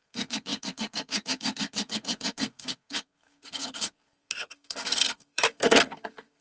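Hand file rasping over a small brass part clamped in a bench vise: a quick run of short strokes, about six a second, then three shorter groups of strokes with pauses between. There is a brief clink right at the start.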